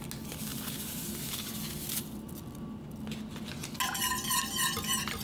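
A faint rustle as a yeast packet is torn open and emptied. About three and a half seconds in, a wire whisk starts beating quickly in a stainless steel saucepan of liquid, with rapid metal-on-metal clinks against the pan.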